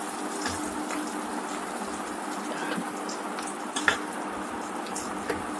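Fish pieces frying in hot oil in a kadhai: a steady sizzle with occasional sharp pops, the loudest about four seconds in.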